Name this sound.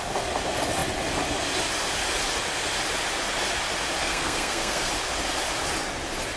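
freight train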